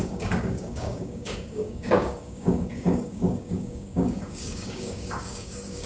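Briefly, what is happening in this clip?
Cloth and rubber-gloved hand wiping down a countertop microwave: a string of soft knocks and bumps.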